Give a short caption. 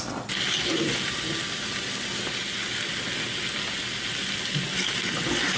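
Kitchen cooking sounds: a few sharp knocks.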